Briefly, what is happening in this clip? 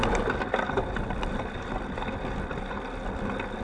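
Cyclocross bike ridden hard over a dirt path and bumpy grass, heard through a camera mounted on the frame's seat stay: a steady rattle and crunch of knobby tyres, chain and frame.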